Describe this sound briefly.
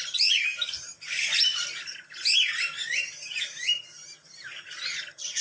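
Many kinds of caged birds in a mixed aviary calling at once: a dense, continuous chorus of squawks, chirps and short whistled calls overlapping without a break.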